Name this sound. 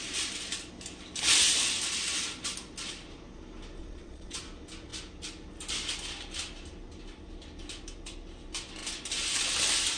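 aluminium foil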